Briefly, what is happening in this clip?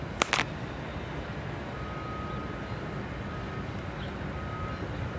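Approaching Norfolk Southern diesel freight locomotive.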